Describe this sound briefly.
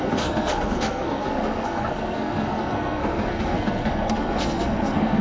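Train of coaches running over curved track: a steady rumble of wheels on rail with bursts of clicking over the rail joints and grinding where the wheels rub on the curve.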